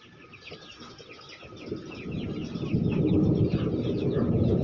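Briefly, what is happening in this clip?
Chicks cheeping, many short high calls.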